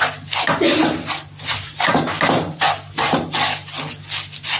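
A utensil scraping and stirring a thick, grainy semolina-and-sugar mixture around a nonstick frying pan, in quick strokes two or three a second, over a faint low hum.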